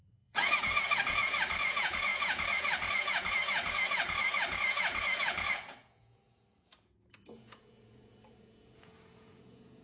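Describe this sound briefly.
Yamaha R1 crossplane inline-four turned over by its electric starter with the spark plugs out and a compression gauge fitted, so the engine cranks without firing.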